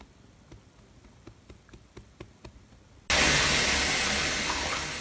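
Soft, rhythmic pats on a cat's rump, about three a second. About three seconds in, these give way suddenly to tap water running loudly into a bathtub with a steady rushing hiss.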